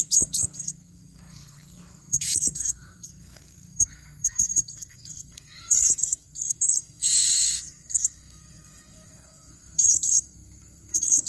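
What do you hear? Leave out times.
Female blue-crowned hanging parrots (serindit) calling.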